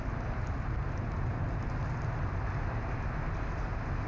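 Steady outdoor background noise of a rain-wet street: a low rumble with a hiss above it and a few faint ticks, with no distinct events.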